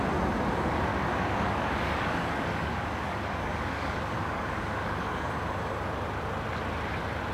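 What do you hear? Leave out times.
Outdoor road traffic.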